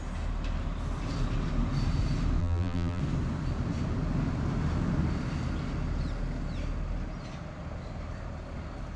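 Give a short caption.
Class S10 diesel multiple unit double set running away down the track: a low, steady diesel engine rumble and rail noise that slowly fade. A few short, faint high tones come and go.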